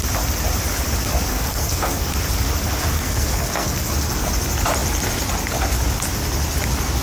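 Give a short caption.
Steady outdoor background noise: a constant high hiss with a low rumble beneath and scattered faint ticks, without a clear call or distinct sound from any animal.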